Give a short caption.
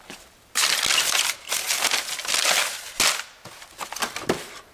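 Leather sneakers being handled in their cardboard shoebox: bursts of rustling and scuffing, with three sharp knocks.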